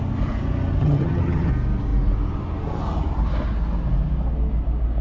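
Chevrolet Camaro's V8 idling steadily with the car stopped, heard from inside the cabin.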